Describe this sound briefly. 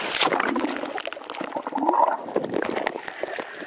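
Seawater sloshing and gurgling around a camera's microphone as the camera is dipped in and out of shallow sea water, with scattered splashes.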